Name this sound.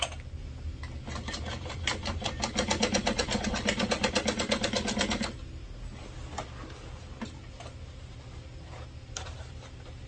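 sewing machine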